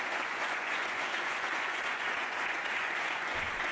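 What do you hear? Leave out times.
A large audience applauding steadily.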